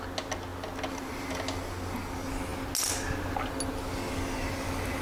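Small clicks and light handling noises as an engine-oil dipstick is drawn out and checked, with a brief rustling scrape about three seconds in, over a steady low machine hum.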